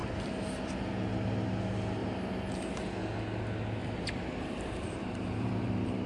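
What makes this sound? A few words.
boat motor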